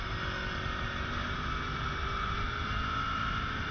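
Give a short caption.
Motorcycle engine running under way, its note rising and falling with the throttle through the bends, half buried in heavy wind rush and buffeting on the camera microphone.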